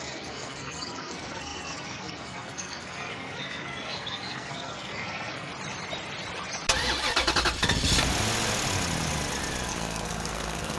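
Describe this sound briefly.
Birds chirping and calling over a faint outdoor background.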